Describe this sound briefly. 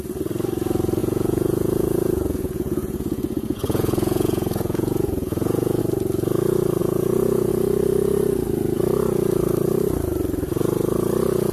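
Engine of a 125 cc ATV with a manual gearbox, ridden off-road under load. It runs loud and continuously, its pitch rising and falling again and again as the throttle is worked.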